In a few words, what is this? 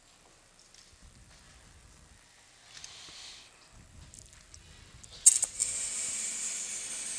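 sound system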